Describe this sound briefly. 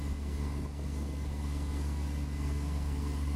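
Tour boat's engine running steadily, heard from on board: a constant low drone with a thin steady whine above it.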